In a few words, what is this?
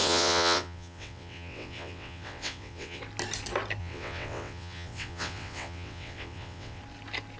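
noodle slurping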